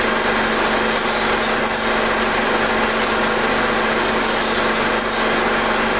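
Steady hiss with a constant low hum from an old film soundtrack, with a few faint, short, high squeaks scattered through it.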